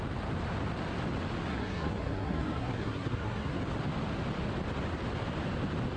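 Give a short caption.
Steady, loud wind rush and road noise from a Porsche 944S driven at speed on a race track, picked up by a camera mounted on its hood.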